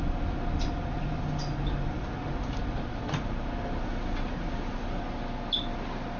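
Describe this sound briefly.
Inside an electric commuter train slowing into a station.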